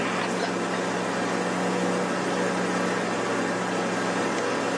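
Steady, low machine hum with an even drone that does not change.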